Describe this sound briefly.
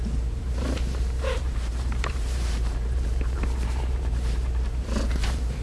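Domestic cat purring steadily while being stroked on her belly.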